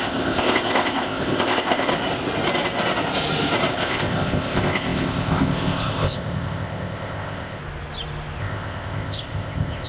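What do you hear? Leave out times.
Metra commuter train passing close at speed, wheels clattering over the rails and crossing.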